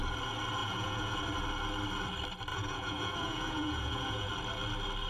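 Kawasaki Z750's inline-four engine running steadily while riding, heard close up from low beside the engine, with a brief dip in level about two and a half seconds in.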